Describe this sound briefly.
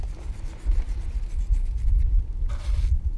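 Hands setting tomato pieces into a baking tray of sliced vegetables and sprinkling spices over them: a few soft clicks and a brief rustle over a low, uneven rumble.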